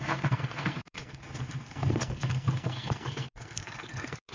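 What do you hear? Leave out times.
Sponge scrubbing and rubbing on a stainless steel sink, a rustling, scraping sound cut short again and again by abrupt edits.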